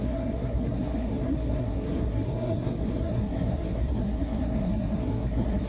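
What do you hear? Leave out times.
Cabin noise of an Embraer E175 taxiing: its twin GE CF34-8E turbofan engines run as a steady, loud rumble with a constant whine over it.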